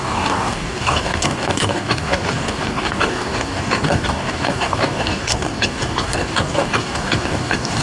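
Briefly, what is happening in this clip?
Close-miked chewing and biting of raw beef dipped in chili sauce.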